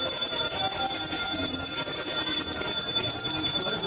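A handbell rung rapidly and without pause during an aarti, giving a steady, high ringing that neither swells nor fades.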